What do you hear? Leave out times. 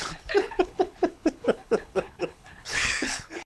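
Men laughing hard.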